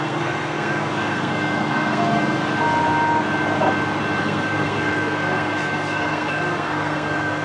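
Approaching freight train's diesel locomotives, still out of view: a steady engine hum with a constant high whine over rumbling noise.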